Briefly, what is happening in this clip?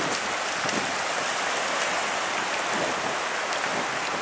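Steady hiss of shallow sea water washing at the edge of a sandy beach, with a small child's bare feet splashing through it; scattered short clicks and splashes run through the hiss.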